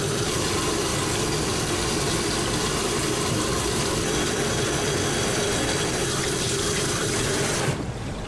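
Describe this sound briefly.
Water splashing as whole fresh squid are rinsed by hand in a pan.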